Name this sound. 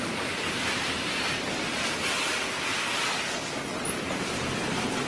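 freight train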